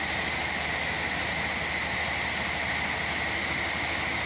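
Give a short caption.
Large log band saw mill running and sawing a log, with a steady high whine over a low motor hum.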